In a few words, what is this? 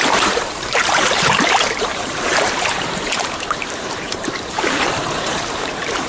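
water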